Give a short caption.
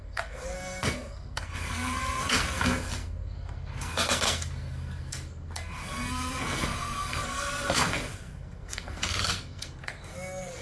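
Toy radio-controlled excavator's small electric motors whining up and down in pitch as the boom, bucket and tracks move, with sharp clicks and knocks of the plastic machine and the toys it strikes.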